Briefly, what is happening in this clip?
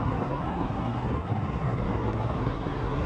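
Motorcycle engine idling with a steady low rumble at a stop, with city traffic passing by.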